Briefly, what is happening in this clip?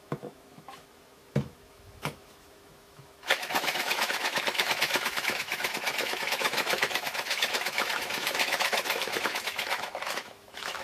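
Spice container shaken hard over a bowl of chicken.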